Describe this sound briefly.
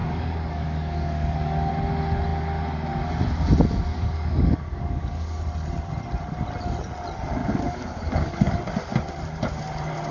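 Bobcat compact track loader's diesel engine running steadily as it works crushed stone with its bucket, with sharp clanks and scrapes of the bucket on the gravel.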